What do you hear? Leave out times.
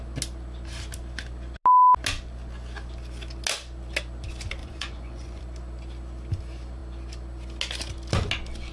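Scattered clicks and taps of small plastic and metal DVD drive parts being handled and fitted together.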